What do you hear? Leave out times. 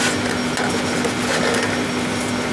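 A sticker being picked at and peeled off by hand.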